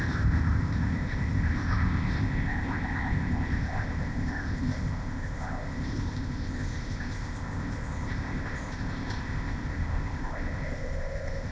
Soundscapes > Nature
Dendrophone is a site-specific sound installation by Peter Batchelor located in Alice Holt Forest, Surrey, UK, that transforms local environmental data into immersive sound textures. These recordings are made directly from the installation’s multichannel output and capture both its generative soundscape and the ambient natural environment. The sounds respond in real-time to three key ecological variables: • Humidity – represented sonically by dry, crackling textures or damp, flowing ones depending on forest moisture levels. • Sunlight energy – conveyed through shifting hissing sounds, juddery when photosynthetic activity is high, smoother when it's low. • Carbon dioxide levels – expressed through breathing-like sounds: long and steady when uptake is high, shorter and erratic when it's reduced. The installation runs on a DIY multichannel system based on Raspberry Pi Zero microcomputers and low-energy amplifiers.
alice-holt-forest, artistic-intervention, data-to-sound, Dendrophone, field-recording, modified-soundscape, natural-soundscape, nature, phenological-recording, raspberry-pi, sound-installation, soundscape, weather-data